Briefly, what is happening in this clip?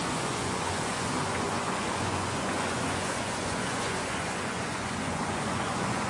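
Strong storm wind buffeting the microphone, a loud steady rushing noise.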